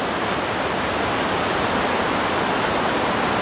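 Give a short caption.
Strong, gusty wind.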